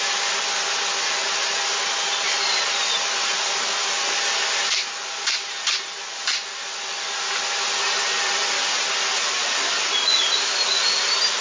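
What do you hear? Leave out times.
Pneumatic nail gun firing into a wooden frame through plastic mesh.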